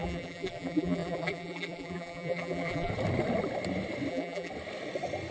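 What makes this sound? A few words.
underwater bubbles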